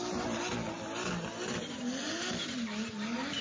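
Drift car's engine revving up and down over and over, its pitch swinging roughly every half-second, as the car spins donuts with its rear tyres squealing and smoking on the asphalt.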